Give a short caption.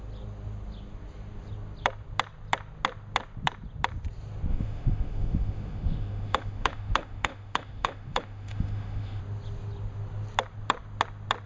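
Framing chisel struck with a mallet, cutting a notch into a timber sill.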